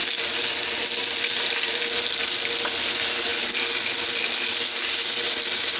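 Flour-coated squirrel pieces sizzling steadily in hot vegetable oil in a frying pan, with scattered small crackles and pops.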